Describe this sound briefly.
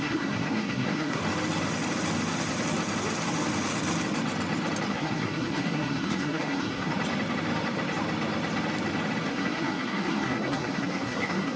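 Metal lathe running, turning down a repaired electric-motor shaft, with a thin steady high whine over the machine noise.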